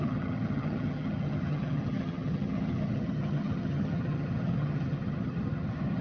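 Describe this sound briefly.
Kubota rice combine harvester running steadily as it harvests.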